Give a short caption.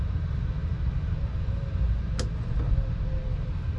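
Steady low machine rumble.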